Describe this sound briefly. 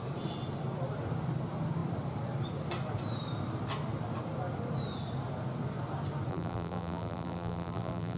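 Diesel-electric locomotive engine running with a steady low drone as the locomotive moves slowly forward, with a few faint clicks and short high chirps over it.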